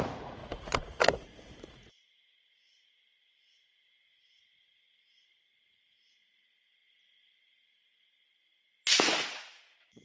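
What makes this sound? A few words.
rifle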